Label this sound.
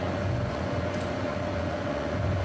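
machine hum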